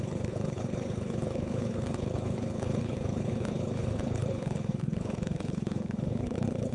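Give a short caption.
Riding lawn tractor's engine running steadily as it drives across gravel towing a rowing-shell cart, with some light clatter.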